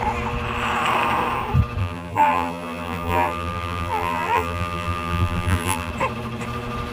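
A young infant cooing and making short, soft vocal sounds, a few brief calls that bend up and down in pitch, with a breathy stretch between them. A steady low hum runs underneath.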